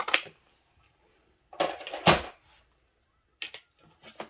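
Papercraft materials handled on a tabletop, as of thin metal cutting dies and paper being picked up and set down: a few light clicks, then a short clatter with a dull knock about two seconds in, and a few more faint clicks near the end.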